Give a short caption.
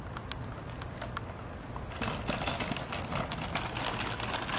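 A Corgi and her dog wheelchair moving over a concrete path.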